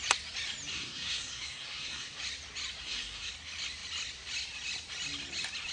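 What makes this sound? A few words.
birds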